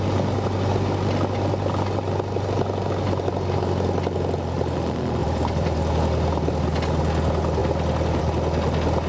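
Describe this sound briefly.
Cessna 172's piston engine and propeller running at low power while taxiing, a steady drone heard from inside the cabin.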